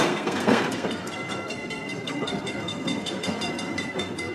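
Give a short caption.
Open-air electric trolley car running along the track, its wheels clacking at irregular intervals over rail joints and switches under a steady rumble.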